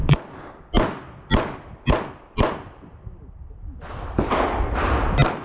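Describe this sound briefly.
Handgun shots at close range.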